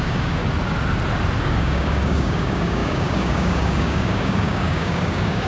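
Steady road traffic: trucks, cars and motorcycles passing on a busy road, a continuous low rumble of engines and tyres.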